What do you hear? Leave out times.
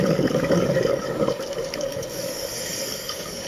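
A scuba diver breathing through a regulator underwater.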